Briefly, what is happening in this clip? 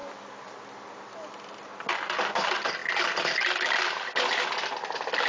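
Plastic push-down spinning toy whirring and clattering.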